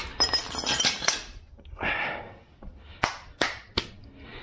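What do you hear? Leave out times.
Metal parts and hardware being handled and set down: scattered clinks and knocks.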